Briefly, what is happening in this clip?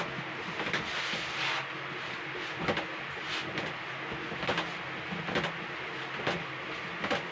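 Marshmallow fondant being kneaded by hand on a worktop.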